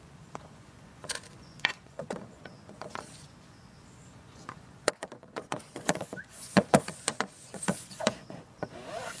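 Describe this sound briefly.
Sharp clicks and taps of an Easton Mako hockey stick and puck on a plastic shooting pad.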